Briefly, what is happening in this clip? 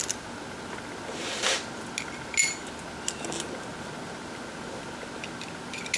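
Scattered small metal clicks and taps of screws, nuts and an aluminium tube-socket mounting plate being handled and screwed down onto a steel amplifier chassis.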